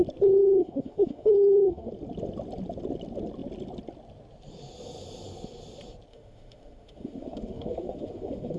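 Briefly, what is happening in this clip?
Scuba regulator breathing heard underwater.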